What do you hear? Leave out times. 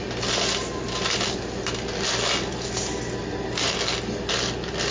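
Plastic toy chain links clattering and rattling against each other and a plastic cup as a cockatoo digs its beak into the cup and tips it over. There are irregular clicks throughout.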